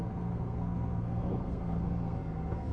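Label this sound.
bus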